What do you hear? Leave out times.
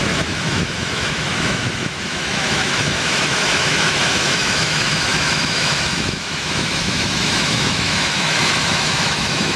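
Jet engines of a LAN Airbus A320-family airliner running at taxi power: a steady rush with a faint high whine.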